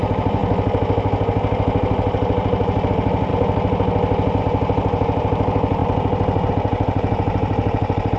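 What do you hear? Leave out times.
Small fishing boat's engine running steadily at an even pace, with a fast, regular pulse of firing strokes that does not change.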